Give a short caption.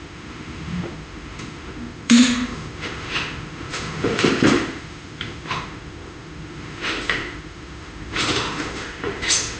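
Metal hand tools clicking and clinking in irregular bursts.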